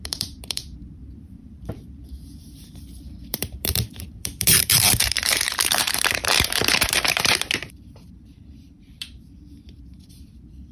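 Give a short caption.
Printed plastic wrapper being torn and crinkled off an L.O.L. Surprise doll ball in several long bursts of tearing, with faint ticks between them.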